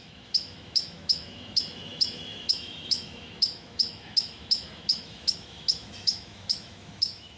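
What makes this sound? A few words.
insect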